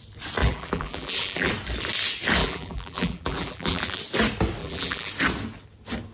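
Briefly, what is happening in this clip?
Hands squeezing, kneading and stretching a large mass of thick glossy slime, the slime squishing and crackling in three long spells with short quiet pauses between.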